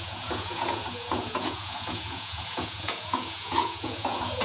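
Sliced onions and ginger paste frying in oil in a non-stick kadai, sizzling steadily while being stirred with a metal slotted spatula, which clicks and scrapes against the pan a few times.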